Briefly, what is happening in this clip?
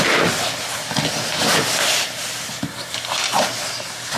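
Bootlaces being pulled through the eyelets of lace-up leather boots: soft, scattered rubs and small clicks.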